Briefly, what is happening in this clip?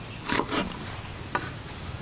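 Steel cleaver chopping on a wooden cutting board.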